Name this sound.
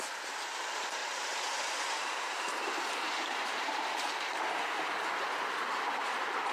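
footsteps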